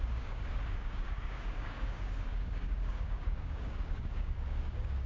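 Wind buffeting the microphone, a steady low rumble, over a wash of distant street noise from traffic and people in the square below.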